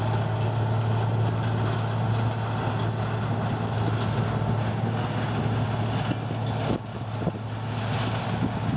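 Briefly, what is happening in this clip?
Claas Tucano 430 combine harvester running steadily as it harvests grain maize through its maize header, a continuous machine drone.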